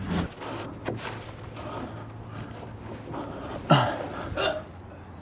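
Light knocks and scrapes of a heavy two-ply LVL ridge beam being pushed and hauled up into place, with a couple of short grunts of effort about three and a half seconds in.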